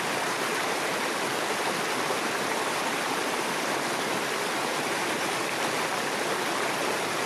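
Small rocky stream tumbling over a low cascade of stones: a steady, even rush of water.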